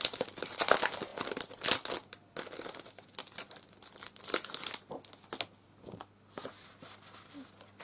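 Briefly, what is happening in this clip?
Clear plastic cellophane packaging crinkling and crackling as a pack of scrapbook papers is handled and slid out of it, with some paper rustling.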